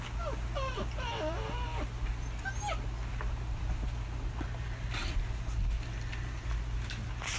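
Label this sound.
puppy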